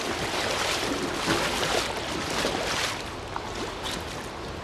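Pool water splashing and sloshing as a limp body is dragged through the shallows, in surges for about three seconds, then quieter.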